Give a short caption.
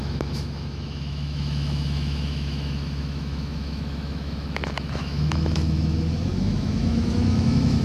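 Alexander Dennis Enviro400 double-decker bus heard from inside the lower deck while on the move. The engine hums steadily with a few clicks and rattles.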